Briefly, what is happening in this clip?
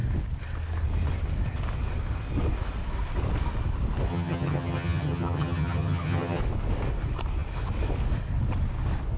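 Wind rushing over the camera's microphone as a mountain bike rides a rocky dirt trail, with the tyres and bike giving frequent short clicks and knocks over the rock.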